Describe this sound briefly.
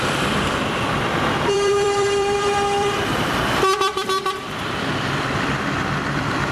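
Diesel lorry tractor units running and pulling away one after another, with several air horn toots.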